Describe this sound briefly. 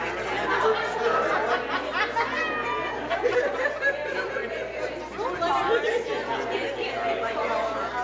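Overlapping chatter of a congregation exchanging greetings, many voices talking at once in a large hall.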